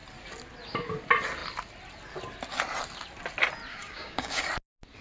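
Metal ladle stirring cooked vegetable biryani in a steel pot, with scattered short scrapes and knocks of the ladle against the pot. The sound cuts out completely for a moment near the end.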